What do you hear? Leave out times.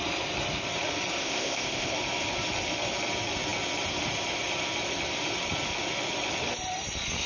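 Large vertical band saw of a sawmill running steadily, an even, continuous machine noise with no pauses.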